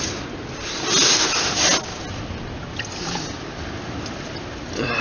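Handling noise as a fish is picked up: a loud rustling hiss about a second in, lasting about a second, with quieter rustling around it.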